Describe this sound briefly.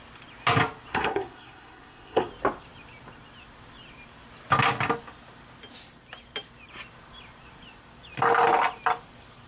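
Vegetable pieces and garlic cloves dropped one at a time into an empty stainless steel roasting pan, giving a series of sharp knocks on the metal.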